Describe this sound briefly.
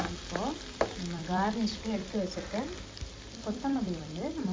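A wooden spatula stirs and scrapes pieces of mutton sukka around a nonstick kadai, and the meat sizzles in the oil. The spatula dragging on the pan gives squeaks that rise and fall with each back-and-forth stroke, among short scrapes and clicks.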